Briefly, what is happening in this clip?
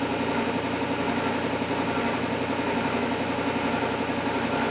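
Bench belt-and-disc sander running steadily while a steel knife blade is ground on it.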